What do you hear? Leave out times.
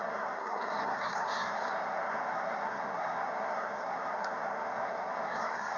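Steady background hiss with a faint constant hum and a few faint clicks.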